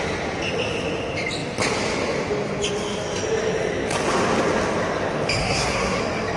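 Doubles badminton rally: rackets striking the shuttlecock in several sharp hits about a second or so apart, with short high squeaks of shoes on the court floor between them.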